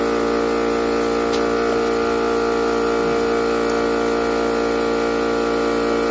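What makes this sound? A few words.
drill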